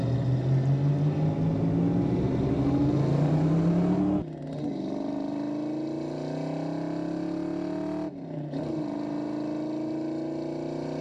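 1990 Ford Mustang LX 5.0's V8, through Flowmaster mufflers, accelerating hard through the gears. The exhaust note rises steadily in pitch, drops at a quick upshift about four seconds in, climbs again, and shifts once more about eight seconds in.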